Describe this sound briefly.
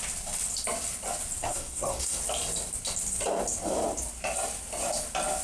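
Sliced ginger frying in hot oil in a wok, a steady sizzle, while a wooden spatula stirs it, scraping and knocking against the pan again and again.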